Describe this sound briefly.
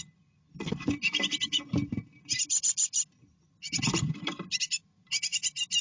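Great tit nestlings in a nest box begging.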